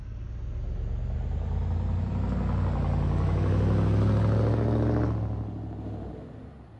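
Cammed Chevy Tahoe V8 exhaust as the truck drives past close by, growing louder to a peak about four seconds in, then fading as it pulls away.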